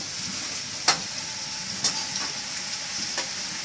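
French beans deep-frying in hot oil in a kadai, a steady sizzle, the beans nearly done. Three sharp clicks of a utensil on the pan cut through it.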